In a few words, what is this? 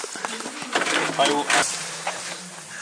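speech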